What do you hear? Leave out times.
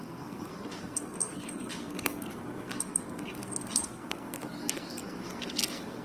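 Domestic cat crunching dry kibble: irregular crisp crunches over a steady low hum.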